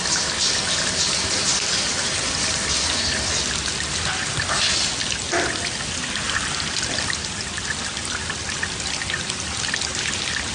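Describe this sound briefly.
Water running from a tap and splashing over hands being washed, a steady spatter with now and then a sharper splash.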